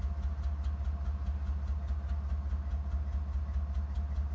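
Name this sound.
diesel locomotive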